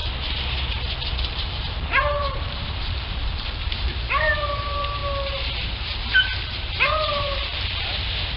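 Hunting dogs baying faintly: four drawn-out howls a second or two apart, one held for over a second, as the pack runs a rabbit through the brush.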